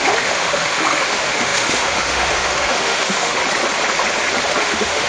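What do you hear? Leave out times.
Shallow gravel-bed stream running steadily: a constant rush of flowing water.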